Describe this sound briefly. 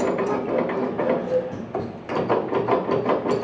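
SDS Easybender S1 steel rule bending machine feeding and bending steel rule.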